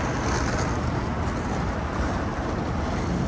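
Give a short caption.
City street traffic.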